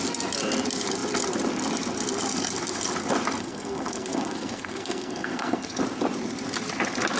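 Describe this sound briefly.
Hard plastic wheels of a child's ride-on toy rolling over concrete.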